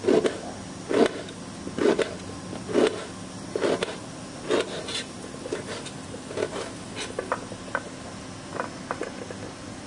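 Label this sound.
knife chopping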